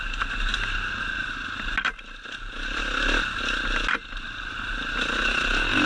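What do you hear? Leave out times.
Enduro motorcycle engine running at a steady pitch while riding a rough, stony trail, with scraping and clattering from the bike over rocks.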